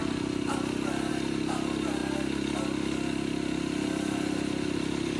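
Off-road motorcycle engine running steadily under way, holding an even speed.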